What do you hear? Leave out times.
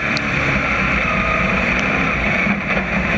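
Dirt crate modified race car's crate V8 engine running, heard from inside the cockpit, its pitch rising and falling as the driver works the throttle, with other race cars' engines around it. A few sharp clicks late on, as dirt is thrown against the car.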